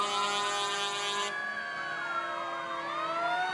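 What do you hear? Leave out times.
Several fire-truck sirens sounding at once, overlapping wails and fast yelps rising and falling in pitch. Steady horn blasts start and stop among them.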